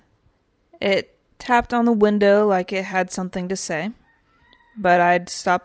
Speech > Solo speech
“One Last Case” (noir / mystery / reflective monologue)
A moody noir character piece full of rain-soaked tension and mystery. Ideal for voice acting practice, audio drama intros, or stylistic narration. Script: The rain hadn’t let up in three days. It tapped on the windows like it had something to say—but I’d stopped listening a long time ago. I told myself I was done. Closed the office. Packed up the files. No more missing husbands. No more “discreet” photos. No more midnight phone calls from people with shadows in their voices. But then she walked in. Green coat. Red lipstick. Eyes like she hadn’t slept in a decade. “You don’t know me,” she said, “but you knew my brother. He trusted you.” I shouldn’t’ve asked. I should’ve told her I was out of the game. But I didn’t. Because the thing is… I did know her brother. And I still had blood on my hands.
Script, noirstory, detectivemonologue, voiceover